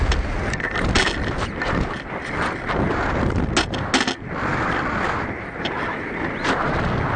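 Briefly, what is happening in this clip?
Model rocket motor burning, heard from a camera riding on the rocket.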